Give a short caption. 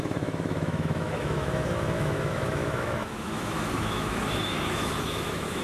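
Road traffic passing close by: motor vehicles on the road give a steady run of engine and tyre noise.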